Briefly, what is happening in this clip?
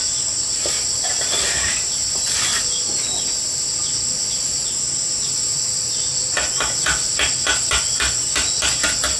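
Insects droning steadily.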